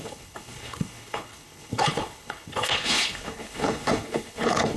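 Clamps being fitted and tightened on a glued plywood drawer box: scattered clicks and knocks of clamp jaws and bars against the wood, with a few short rubbing rasps as they are slid into place and screwed down.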